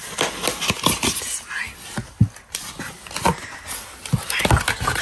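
Cardboard cake box being handled and opened by hand: a run of taps and knocks, the loudest one near the end.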